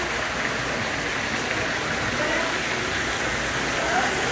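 Steady rush of water falling and splashing from an indoor water feature.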